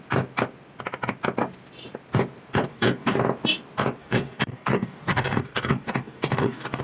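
Wooden mallet tapping a carving chisel into wood: short sharp knocks, a few scattered at first, then a steady run of about three a second.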